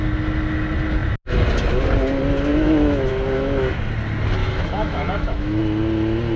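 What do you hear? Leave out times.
Can-Am Maverick X3's turbocharged three-cylinder engine running under way.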